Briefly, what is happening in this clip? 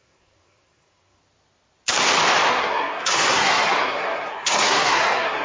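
Garaysar Fear 116 semi-automatic 12-gauge shotgun firing buckshot.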